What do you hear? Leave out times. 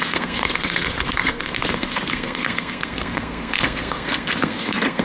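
Paper PIN mailer being handled and torn open by hand: quick small crackles of paper.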